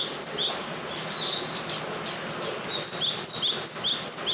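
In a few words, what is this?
songbird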